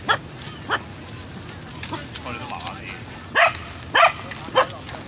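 A dog barking, six short barks in an uneven series, the loudest two about three and a half seconds in.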